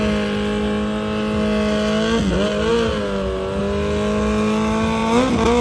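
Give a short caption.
Motorcycle doing a burnout.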